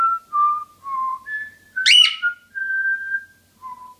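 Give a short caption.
Cockatiel whistling a tune of short, clear notes that step up and down in pitch.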